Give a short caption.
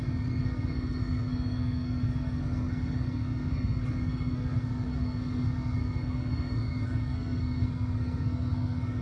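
Cabin noise of a Mil Mi-17 helicopter in flight: its twin turboshaft engines and rotor drone loudly and steadily, a deep rumble under a constant strong hum and fainter high whines, unchanging throughout.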